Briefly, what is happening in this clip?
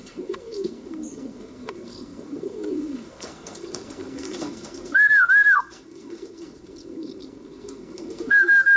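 Racing pigeons cooing steadily at the loft.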